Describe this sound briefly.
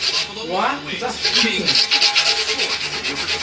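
Hand sanding of a rusted steel tractor gas tank with a sheet of sandpaper: quick back-and-forth rubbing strokes.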